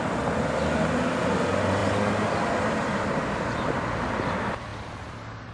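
A car driving on a street, with steady engine and tyre noise, which drops to a quieter road hum about four and a half seconds in.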